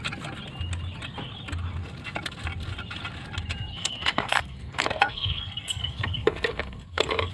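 Light metallic clicks and clinks of hands handling the carburetor and throttle linkage of a GX200-type engine, coming thicker in the second half.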